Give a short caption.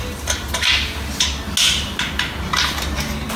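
Small metal clicks and clinks as Allen key bolts are fitted and turned by hand into the steel end piece of a table tennis table frame.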